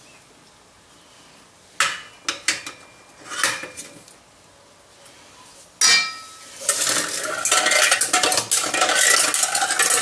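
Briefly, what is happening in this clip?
A plastic ladle scoops red currants and knocks against an enamel bowl and a stainless food mill in several short bursts of clinks.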